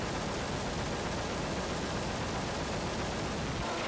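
Very loud, heavily clipped static-like noise from the 'G Major' audio-distortion effect, with no clear speech or tune in it. It cuts out suddenly near the end.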